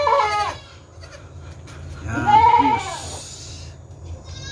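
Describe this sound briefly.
Three-day-old goat kids bleating as one is held and dosed with syrup: several separate cries.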